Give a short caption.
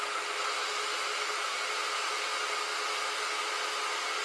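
Grizzly G5963 surface grinder running with its dust-extraction vacuum drawing through the hose on the wheel guard: a steady whirring hiss with a few faint held tones.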